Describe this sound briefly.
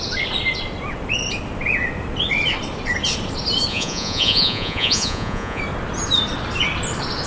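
Small birds chirping continuously, many short, quick, overlapping chirps.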